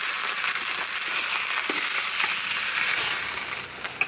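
Snapper fillets sizzling as they pan-fry in olive oil, a steady frying hiss that grows quieter near the end.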